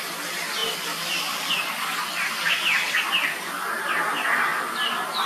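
Birds chirping: a string of short, high chirps, each falling in pitch, coming several together at times over a steady outdoor hiss.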